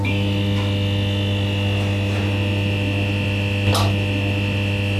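Electrical buzz of a neon sign: a steady mains hum with a thin high whine above it, broken by two sharp crackles, one about four seconds in and one just before it cuts off.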